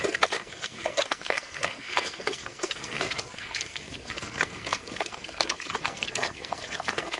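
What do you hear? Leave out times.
Pigs eating, a fast run of chomping clicks and smacks.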